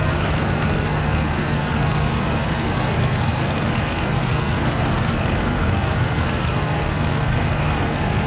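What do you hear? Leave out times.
Heavy marine diesel engines running steadily: a loud, even drone with a constant low hum.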